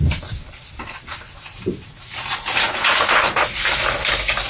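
A soft low thump near the start, then paper pages rustling and crinkling from about halfway on as a hand turns a page of a picture book.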